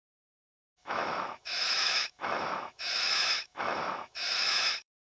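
A scuba diver breathing through a regulator: three breaths in and out, each a pair of hissing sounds, starting about a second in.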